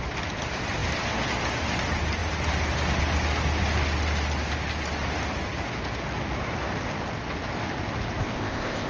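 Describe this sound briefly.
Small hailstones falling and striking the ground in a dense, steady patter.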